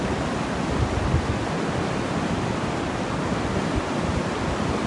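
River rapids rushing: a steady wash of whitewater noise.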